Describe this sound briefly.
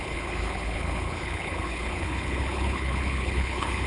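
Racing go-kart engine running under throttle, a steady loud drone that comes in abruptly as the kart pulls away.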